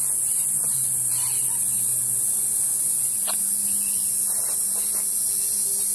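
Steady, high-pitched insect chorus droning on without a break, with a faint low hum underneath.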